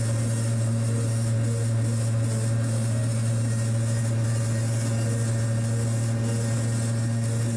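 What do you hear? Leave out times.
Piaggio Ape 50's small two-stroke single-cylinder engine running at a steady pitch while the three-wheeler is driven along, a constant drone that neither rises nor falls.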